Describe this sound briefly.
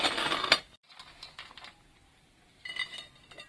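A few short arching animal calls.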